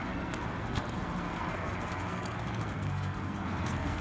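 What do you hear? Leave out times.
Brisk walking of a person and a leashed dog on grass and pavement: scattered footstep and paw clicks over a steady low rumble, with rustle from the hand-held phone.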